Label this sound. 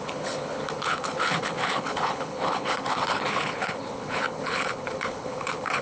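paint marker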